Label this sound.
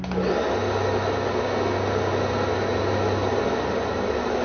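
rushing noise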